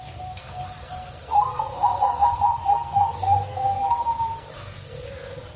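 Zebra dove (perkutut) with a big voice singing: soft repeated coos, then about one and a half seconds in a loud run of rapid, pulsing cooing notes lasting about three seconds, followed by softer, lower gliding coos.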